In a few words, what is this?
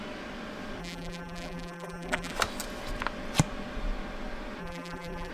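plastic bag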